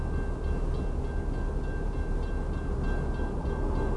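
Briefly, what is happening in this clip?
Freight train at a grade crossing.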